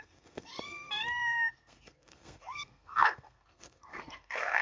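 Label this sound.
kitten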